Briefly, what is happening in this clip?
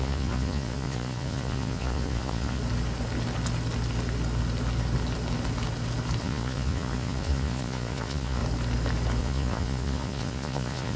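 Pot of doenjang soup with bangpung greens at a rolling boil: steady bubbling and popping over a low steady hum, with a couple of brief low thumps.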